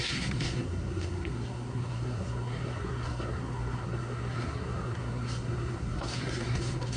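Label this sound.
jar handling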